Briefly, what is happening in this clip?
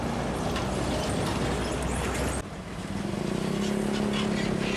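Diesel container trucks' engines running as they pull past close by, over steady road-traffic noise.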